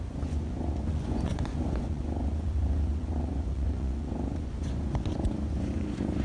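Tabby kitten purring softly and steadily, a contented purr. Two faint clicks, about one and a half and five seconds in.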